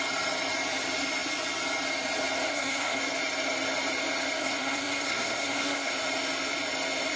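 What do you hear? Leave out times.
Handheld heat embossing tool blowing hot air steadily, a fan rush with a constant whine, drying wet watercolour paint.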